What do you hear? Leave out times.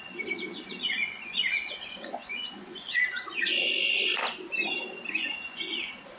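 Several songbirds chirping and trilling in short high calls throughout.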